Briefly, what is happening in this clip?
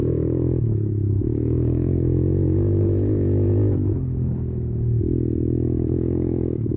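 SSR 125 pit bike's single-cylinder four-stroke engine running under way on a dirt track. Its pitch rises and falls over and over as the throttle opens and closes. Light clattering comes from the bike over the rough ground.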